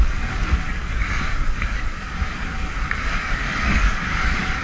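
Snowboard base and edges hissing steadily as they slide and carve over snow, with wind buffeting the microphone as a low rumble.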